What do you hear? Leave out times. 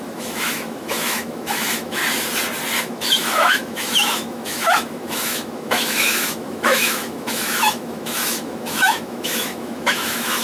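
Melamine sponge rubbed back and forth over an oil-painted canvas in short, uneven strokes, several with small falling squeaks.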